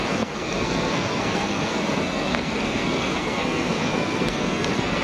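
Lahar from Semeru, a volcanic mudflow of water, sand and rock, rushing down its channel in a loud, steady noise of churning water. The flood is still swelling.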